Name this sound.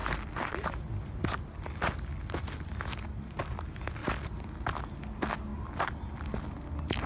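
footsteps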